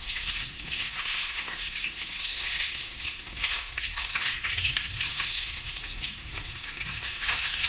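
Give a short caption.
A threadfin fish fillet frying in hot oil in a pan: a steady sizzle dotted with small crackling pops of spattering oil.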